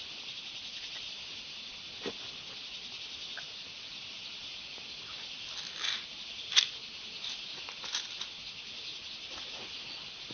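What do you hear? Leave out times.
A steady, high-pitched insect chorus, with a few sharp knocks and clicks scattered through it.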